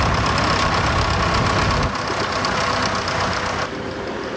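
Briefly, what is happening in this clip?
Vintage tractor engine running steadily as it pulls a trailed plough.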